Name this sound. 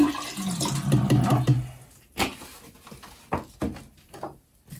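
water pouring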